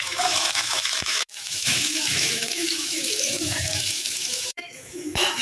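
Sliced onions and curry leaves sizzling in hot oil in a pan, a steady hiss that cuts out abruptly twice. Near the end it turns quieter, with a single sharp click.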